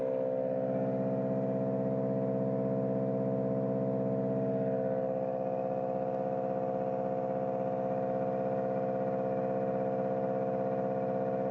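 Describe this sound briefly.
Loud steady electrical whine from a pulse motor generator's pulsed coils and driver circuit, several tones sounding together. It shifts in tone a few times as it runs.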